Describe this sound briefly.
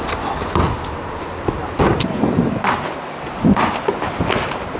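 Basketball bouncing on a concrete court.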